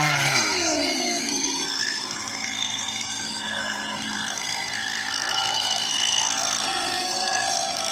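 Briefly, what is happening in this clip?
Stihl two-stroke chainsaw revving to full speed and sawing through a log in several bursts.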